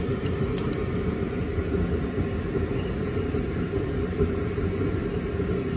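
A steady low machine hum, with a couple of faint metallic clicks about half a second in from bolts and a hex key being worked into an exhaust muffler's inlet flange.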